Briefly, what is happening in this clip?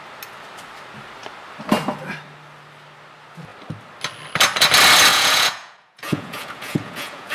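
Cordless impact wrench run in five bursts, each spinning up and hammering as it drives a bolt home.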